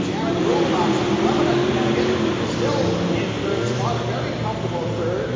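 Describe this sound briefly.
Engines of pro-modified off-road race trucks running around an indoor dirt track, revving up and down as they race.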